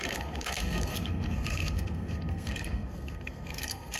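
Muffled rustling and crackling with scattered small clicks over a low rumble: handling noise close to the microphone as the camera is set down and things are moved about near it.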